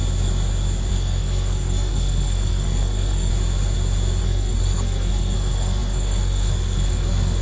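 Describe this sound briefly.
Diesel railcar's engine idling steadily, heard from the cab while the train stands at a station: a low, constant hum and rumble.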